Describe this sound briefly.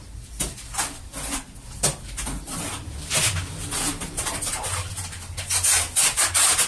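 Steel notched trowel scraping thick tile mortar: scooping it out of a plastic bucket and combing it across the back of a large-format porcelain tile in repeated short strokes.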